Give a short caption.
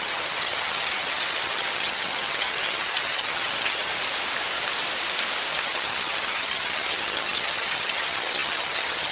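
Steady rain falling, a dense even hiss with fine patter of drops on a surface.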